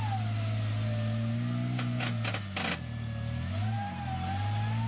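Jeep Wrangler's engine held at high revs as it churns through deep mud, with a thinner whine wavering above the engine note. A few sharp knocks come a little after two seconds, then the revs drop briefly and climb back.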